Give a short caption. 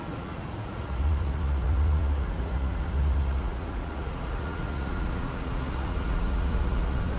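Deep bass from a car audio system of twelve Sundown Nightshade 18-inch subwoofers, over a steady hiss.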